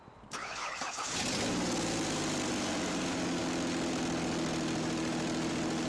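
The 4.0-litre V6 of a 2004 Ford Explorer is briefly cranked by the starter and fires within about a second, then runs steadily. This is the engine cranking and starting after a new transmission range sensor (neutral safety switch) was fitted to cure a no-crank fault.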